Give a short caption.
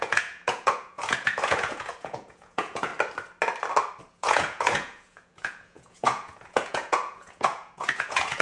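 Plastic Speed Stacks sport-stacking cups clattering as they are rapidly stacked up and down on a stacking mat.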